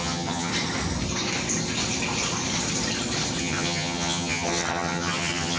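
Steady rush of water circulating in a 55-gallon saltwater aquarium, over a low steady hum.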